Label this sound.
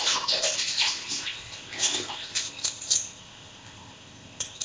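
water tap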